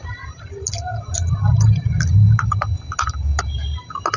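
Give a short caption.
Close-miked ASMR chewing with the mouth closed: many scattered sharp, wet mouth clicks and smacks.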